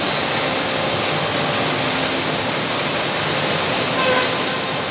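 Steady, even machinery noise of a woodworking workshop, with a faint brief whine about four seconds in.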